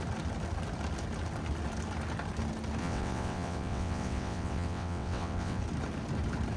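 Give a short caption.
Fishing boat's engine running steadily, a constant low drone under an even rushing hiss.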